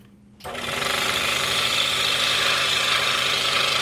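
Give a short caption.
DeWalt scroll saw running, its blade sawing through the wooden puzzle blank with a steady motor hum and a busy rasp.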